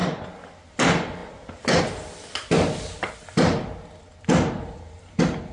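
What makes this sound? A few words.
knocking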